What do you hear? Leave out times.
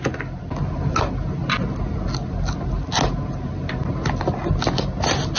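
Small sharp clicks and taps of plastic false nail tips being handled and set down.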